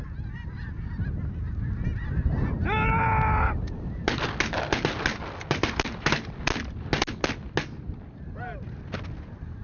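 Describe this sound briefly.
A large flock of snow geese calling overhead, a dense chatter of high honks.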